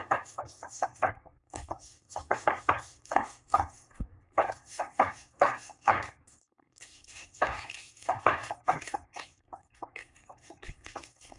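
A sharp knife scraping and shaving the scales off a whole katla (catla) fish: quick repeated strokes in runs, with short pauses between runs.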